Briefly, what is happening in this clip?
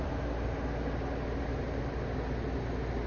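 Ventilation fans running with a steady low drone and a constant hum.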